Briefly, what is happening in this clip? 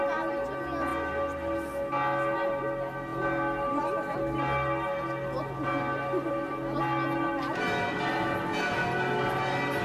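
Church bells of the Weizberg church ringing in a full peal, several bells sounding together with overlapping strikes.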